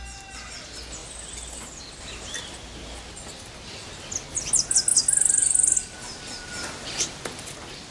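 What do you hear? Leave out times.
Caged jilguero songbird singing.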